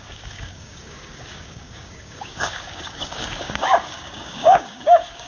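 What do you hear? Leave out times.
Dogs barking in play.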